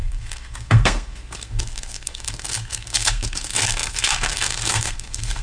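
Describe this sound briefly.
Foil wrapper of a 2021-22 Upper Deck Black Diamond hockey card pack being torn open and crinkled by hand.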